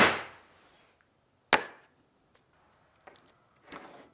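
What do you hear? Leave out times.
Hands-on assembly of an aluminium-extrusion CNC frame: rustling of small plastic hardware bags, clinks of screws and metal parts, and knocks of parts set down on a wooden bench.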